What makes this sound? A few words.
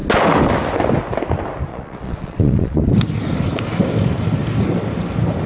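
firecracker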